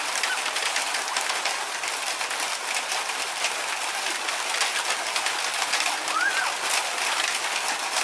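Steady rain falling, an even hiss dotted with many small ticks of drops, and a single rising-and-falling bird call a little past the middle.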